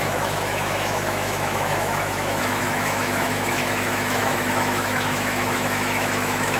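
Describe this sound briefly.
Aquarium filtration running in fish tanks.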